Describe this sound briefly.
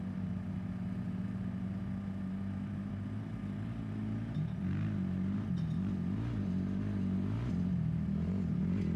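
An off-road racing quad's engine at speed: a steady note as it approaches.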